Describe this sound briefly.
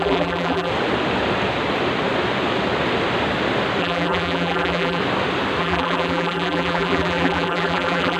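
Rocky mountain river rushing steadily over boulders and small cascades.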